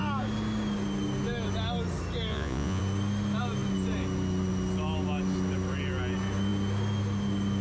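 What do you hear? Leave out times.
Supercharged mini jet boat engines running hard through river rapids, with rushing water and spray. The engine pitch rises and falls over the waves.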